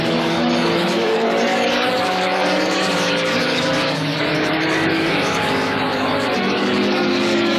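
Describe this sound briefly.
Engines of several GTO and GTP race cars at racing speed, overlapping as a pack goes by, their pitch rising and falling with throttle and gear changes.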